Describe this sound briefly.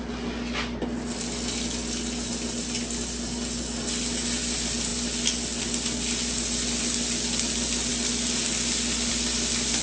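Sirloin steak strips sizzling steadily on a hot, oiled Blackstone electric griddle, growing slightly louder, with a steady low hum underneath.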